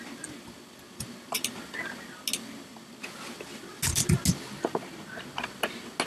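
Scattered sharp clicks of a computer mouse, with a louder cluster of clicks and knocks about three and a half seconds in.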